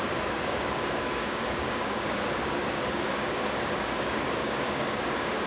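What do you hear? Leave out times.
Steady rushing air-conditioning and ventilation noise inside a railcar, with a faint constant hum.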